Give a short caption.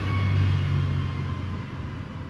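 Playback of a surround recording of road traffic.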